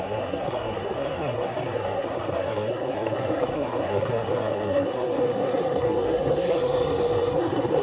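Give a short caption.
Remote-control construction models running, giving a steady mechanical drone of motors and drives.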